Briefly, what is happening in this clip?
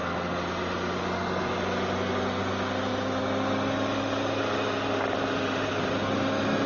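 Honda CBR1000RR Fireblade's inline-four engine running at a light cruise in traffic over steady wind rush. Its note climbs gently as the bike gathers speed.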